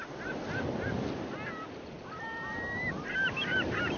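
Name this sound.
sea waves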